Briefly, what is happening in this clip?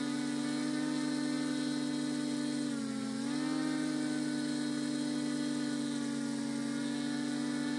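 Multirotor drone's electric motors and propellers whining steadily, heard from the drone's own camera, over a constant hiss.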